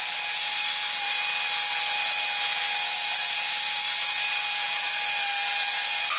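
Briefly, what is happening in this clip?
Pneumatic air motor of a split-frame clamshell pipe cutting and beveling machine running steadily while its tool bit cold cuts a 20-inch steel pipe.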